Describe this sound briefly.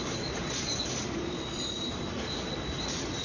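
Grain hopper wagons rolling past on the rails: a steady, loud rumble of steel wheels.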